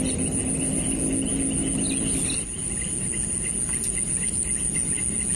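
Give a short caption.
Steady high-pitched chorus of insects at the waterside.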